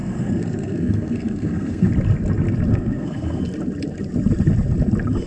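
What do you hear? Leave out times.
Halfmoon triggerfish (Sufflamen chrysopterum) making its alarm sound, recorded underwater: low, rough sounds over the water noise.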